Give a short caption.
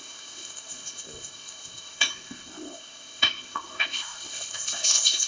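Potato-and-tuna balls frying in a shallow pan of hot oil, with a few sharp clicks of a utensil against the pan.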